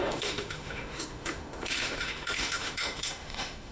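Hand tools and small metal parts clinking and clicking as the ignition key lock is worked loose with an Allen wrench. It is an irregular run of sharp metallic clicks, loudest just after the start and around three seconds in.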